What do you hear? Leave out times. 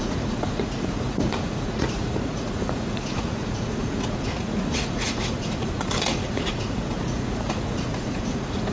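A sheet of paper being folded and creased by hand: scattered soft crinkles and crisp clicks, with a few louder rustles, over a faint steady low hum.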